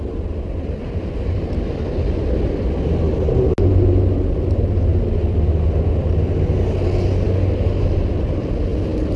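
Steady low rumble of road traffic crossing the bridge overhead, with one sharp click about three and a half seconds in.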